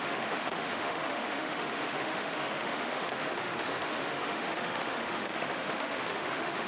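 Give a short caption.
A dense daytime firework barrage fired from the ground, its bangs so many and so close together that they merge into one steady, unbroken crackling noise.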